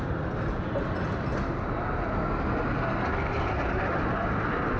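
Steady road traffic rumble with no distinct events, slowly growing louder toward the end.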